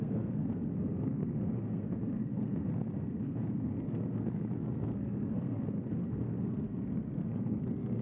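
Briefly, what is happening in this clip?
Boeing 737-800 cabin noise during the takeoff roll, heard from a rear window seat behind the wing.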